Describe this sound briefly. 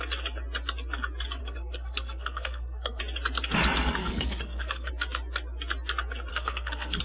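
Computer keyboard being typed on in quick runs of keystrokes.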